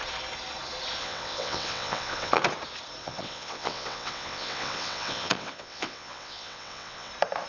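Sharp plastic clicks and knocks as the engine-bay trim covers are unclipped and lifted to reach the battery, about seven in all. A steady hiss runs underneath.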